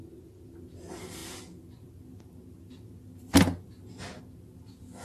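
One sharp knock about three seconds in, the loudest sound, between two soft rushes of noise, over a low steady hum.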